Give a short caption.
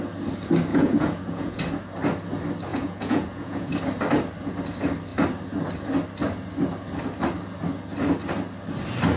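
Beko WTK104121W front-loading washing machine on its Eco 40 wash, the drum turning slowly through water: a steady motor hum under irregular swishes and soft thuds of wet laundry dropping.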